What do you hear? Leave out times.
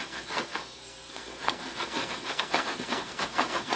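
Pan of stovetop popcorn shaken back and forth on an electric coil burner.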